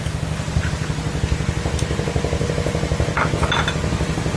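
Chopsticks clinking against a ceramic rice bowl a few times about three and a half seconds in, over the steady low hum of an electric stand fan.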